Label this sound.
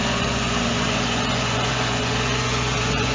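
tractor engine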